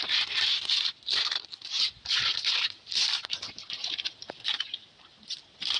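River snail shells clattering against each other and an aluminium pot as they are put in by hand, in a run of short irregular rattling bursts with a brief lull about four and a half seconds in.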